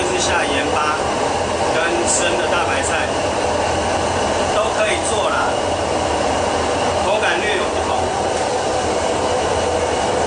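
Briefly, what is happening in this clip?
Steady loud roar of a commercial gas range under a large wok of boiling water, with indistinct voices underneath.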